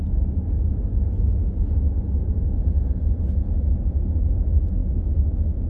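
A ship's engine and hull running under way: a steady low rumble with no change in pace.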